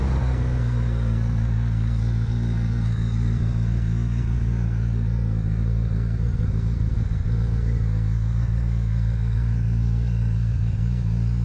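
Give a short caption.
Suzuki GSX-S1000F's 999 cc inline-four starting from cold.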